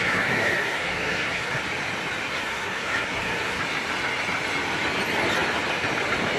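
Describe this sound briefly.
Freight train of box wagons and container flats rolling past close by: a steady rumble and rattle of steel wheels on the rails.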